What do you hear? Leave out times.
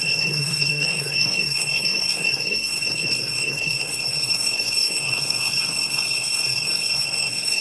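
Insects droning steadily in the forest, a continuous high-pitched whine.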